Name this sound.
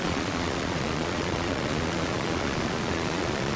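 water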